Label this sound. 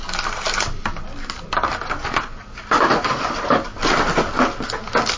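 foil wrapper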